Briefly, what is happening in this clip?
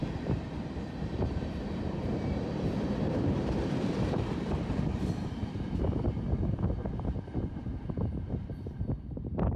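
Freight train rolling past.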